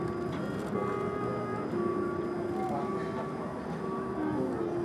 Malchow, Deutschland - We are the Champions
Malchow, Mecklenburg-Vorpommern, Deutschland, Europa, Brücke, Brückenöffnung, Malchow, Mecklenburg-Western Pomerania, Germany, Europe, Bridge, bridge opening
Malchow, Germany, 28 July 2014